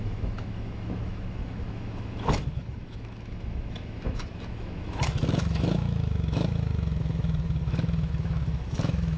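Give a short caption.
Honda Monkey minibike with a Kitaco 75cc bore-up single-cylinder four-stroke engine and Takegawa Z muffler, running steadily.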